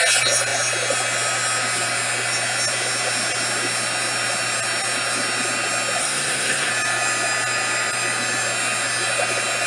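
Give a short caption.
Handheld hot-air dryer running steadily, its motor hum and rushing air drying wet acrylic paint.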